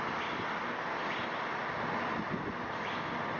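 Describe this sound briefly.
Steady loud noise of road traffic, a continuous wash of passing vehicles without breaks.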